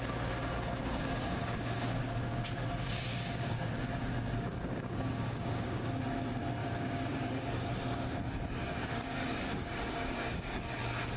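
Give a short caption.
MBTA commuter rail push-pull train rolling past: steel wheels on the rails.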